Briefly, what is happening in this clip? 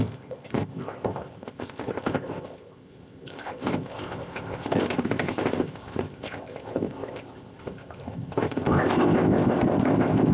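Small engine of an outrigger fishing banca being started: first irregular knocks and handling noises.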